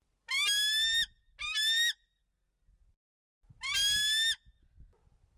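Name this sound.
bee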